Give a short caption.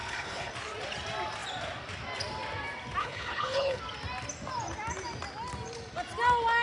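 A basketball being dribbled on a hardwood gym floor during a youth game.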